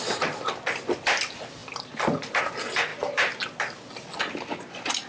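Close-up chewing of crispy fried chicken: irregular crunches and wet mouth sounds, a few a second.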